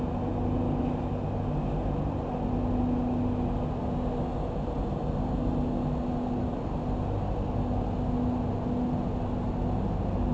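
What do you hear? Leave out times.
Passenger train coaches rolling past a platform.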